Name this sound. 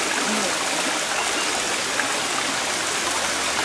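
running water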